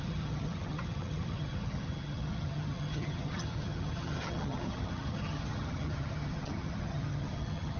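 Isuzu Gala bus's diesel engine idling, heard from inside the cab as a steady low rumble. A hiss with a few clicks comes in about two and a half seconds in and stops about six and a half seconds in.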